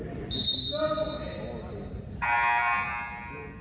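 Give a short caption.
Basketball gym during a stoppage.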